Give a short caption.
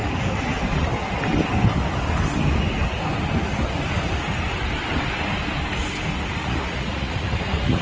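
Wind buffeting the microphone, an uneven low rumble that swells and dips in gusts, over steady outdoor ambience.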